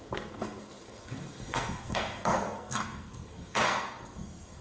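Metal ladle knocking and clinking against a saucepan and frying pan while sauce is ladled across: about seven sharp knocks with short rings, the loudest a little before the end.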